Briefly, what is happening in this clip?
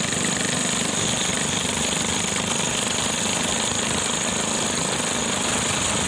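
Small single-cylinder mini bike engine running steadily at riding speed, a fast continuous putter.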